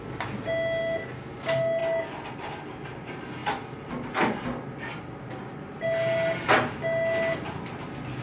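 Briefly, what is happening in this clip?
ATM beeping as its keys are pressed during a cash withdrawal.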